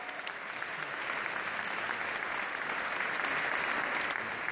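Audience applauding: a dense, steady patter of many hands clapping, swelling slightly about three to four seconds in.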